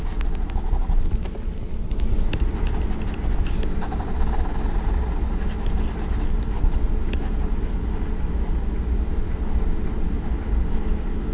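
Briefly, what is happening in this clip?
Graphite pencil scratching across sketch paper in runs of shading and outline strokes, the hiss coming and going as the strokes start and stop, over a steady low rumble.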